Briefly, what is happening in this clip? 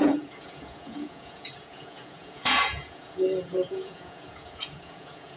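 A spatula clinking and scraping against a metal kadai as a thick fried mixture is stirred.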